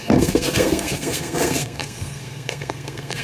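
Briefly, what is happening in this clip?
Handling noise.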